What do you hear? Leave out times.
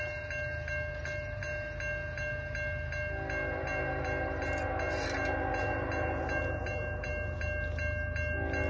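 Railway crossing bell ringing steadily at a level crossing.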